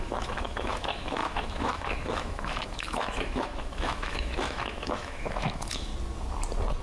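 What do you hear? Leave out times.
Close-miked chewing of pan-fried dumplings: a dense, continuous run of quick wet clicks and smacks of mouth and teeth.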